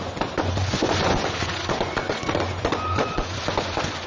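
Firecrackers bursting in a rapid, irregular crackle of sharp bangs, several a second, from a burning effigy packed with crackers.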